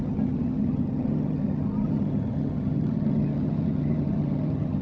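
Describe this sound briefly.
Engine of a motorized bangka outrigger boat running at a steady cruising speed: a loud, constant drone, with water rushing along the hull.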